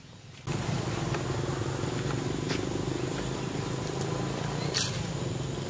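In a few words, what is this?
engine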